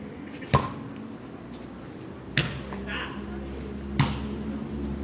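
A volleyball struck by hand three times during a rally, about a second and a half to two seconds apart, each a sharp slap; the first hit, a serve, is the loudest.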